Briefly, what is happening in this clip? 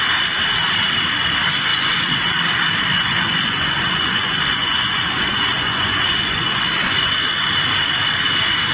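Steady factory machinery noise from an automatic de-palletizer and its chain conveyors running, with a constant high-pitched whine over the hiss.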